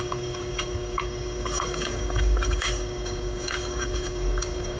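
Small, sharp clicks from a Sony WM-EX70 cassette Walkman being handled, its casing and controls clicking under the fingers, a few times at uneven intervals over a faint steady hum.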